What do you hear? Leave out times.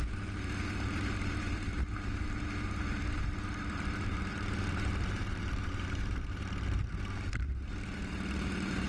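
Vehicle engine running steadily at a constant cruising speed, its note holding one pitch.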